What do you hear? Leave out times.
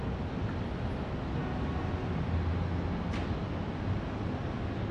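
Street ambience: a steady low rumble of traffic.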